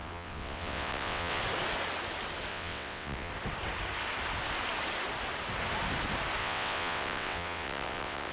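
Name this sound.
sea waves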